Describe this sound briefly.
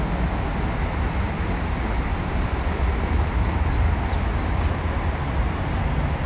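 Steady background road-traffic noise: an even, constant haze with a low rumble.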